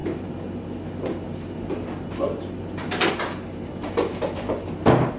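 Scattered knocks and handling clatter, with a louder thump about five seconds in.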